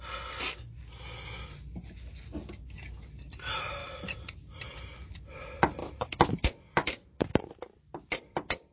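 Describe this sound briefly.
Steel pry bar scraping and levering at the old axle seal in the transaxle case.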